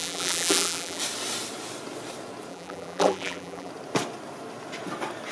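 Sand sprinkled onto a stretched plastic trash-bag membrane, a soft hiss that fades away over the first couple of seconds. Two sharp clicks follow about a second apart, with a few faint ticks near the end.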